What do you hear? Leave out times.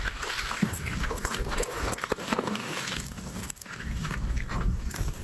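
A fish fight on rod and reel: a fishing reel being cranked while a hooked smallmouth bass splashes and thrashes in the water, with a low rumble underneath.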